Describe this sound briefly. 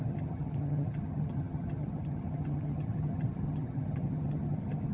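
Car engine and street traffic heard from inside the car's cabin as a steady low drone.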